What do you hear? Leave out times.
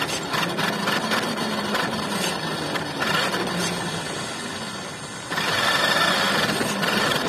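Radio-controlled car's motor and drivetrain whining, the pitch rising and falling again and again as the throttle changes.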